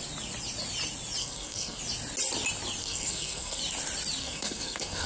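Metal ladle stirring fried onions and chilli powder in an iron kadai, with a few sharp clinks of the ladle against the pan, two about two and a half seconds in and two more near the end. Birds chirp in the background throughout.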